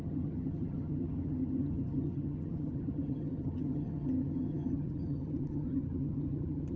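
Steady cabin rumble of a Boeing 737-8200 climbing out after takeoff: its CFM LEAP-1B turbofans and the rush of air, heard from inside the cabin over the wing, with a faint steady hum on top.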